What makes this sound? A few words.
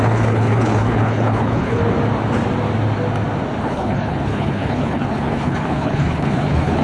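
truck engine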